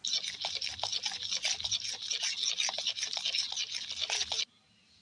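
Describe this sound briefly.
Spoon beating cake batter in a plastic bowl.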